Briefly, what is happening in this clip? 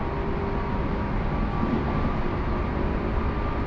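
Running sound inside a Tobu 10000-series field-chopper electric train: a steady traction-motor hum and the rumble of wheels on rail. The pitch holds level throughout, as at a steady running speed.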